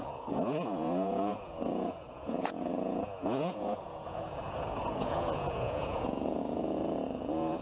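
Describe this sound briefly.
Dirt bike engine revving hard and easing off over and over as the rider works the throttle along a tight trail.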